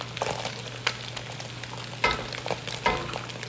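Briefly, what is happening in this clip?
Egg and rice frying in hot oil in a nonstick wok, sizzling, with a wooden spatula scraping and tapping the pan as it stirs.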